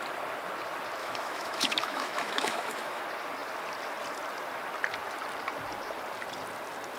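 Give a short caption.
Canoe paddling on a lake: paddle blades dipping and pulling through the water, with a few clusters of splashes and drips over a steady wash of water along the hull.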